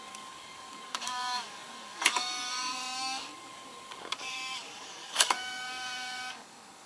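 LS-240 SuperDisk drives in a ThinkPad A31 at work. Sharp clicks come a few times, and three of them are each followed by a short, steady, even-pitched motor whirr; two of the whirrs last about a second.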